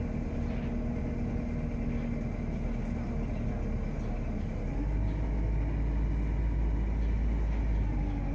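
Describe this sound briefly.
DAF SB120 Wright Cadet single-deck bus heard from inside the saloon while under way: steady engine and drivetrain hum with road rumble.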